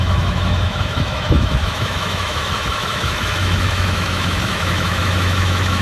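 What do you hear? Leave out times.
Ford 7.3-litre Power Stroke turbo-diesel V8 idling steadily.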